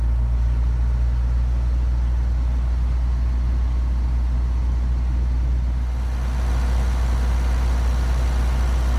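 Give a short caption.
Isuzu B-4BG1 four-cylinder diesel engine of an MQ Power WhisperWatt 45 generator running at a steady speed just after starting.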